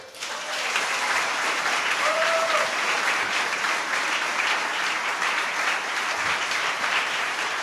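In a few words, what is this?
applause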